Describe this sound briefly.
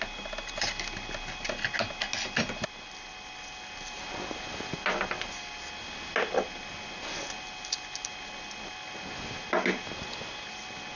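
A drill press motor spinning down.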